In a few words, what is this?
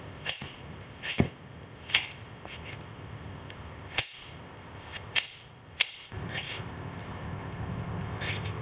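kitchen knife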